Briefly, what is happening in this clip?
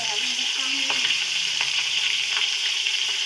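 Paneer and peas frying with a steady sizzle in an aluminium kadhai, a spatula stirring and scraping the pan, with a few short metal clinks.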